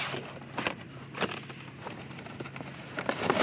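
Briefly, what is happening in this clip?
Decoy bag and plastic goose decoys being handled, rustling and knocking with sharp clicks.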